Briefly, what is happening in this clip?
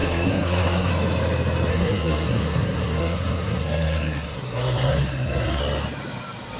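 Caterpillar D6R XL bulldozer's diesel engine running hard as it pushes soil with its blade, with a high whine over the low drone.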